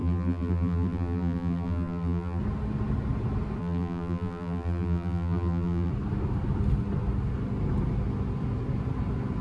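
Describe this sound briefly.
Honda City's 1.5-litre naturally aspirated four-cylinder petrol engine, heard from inside the cabin at highway speed, with tyre and road rumble. A steady drone whose pitch creeps slowly up as the car keeps accelerating.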